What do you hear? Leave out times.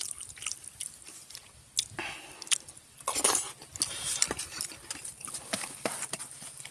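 Close-up chewing and wet mouth sounds of a man eating rice and spicy pork curry by hand, with irregular short clicks and a few louder ones scattered throughout.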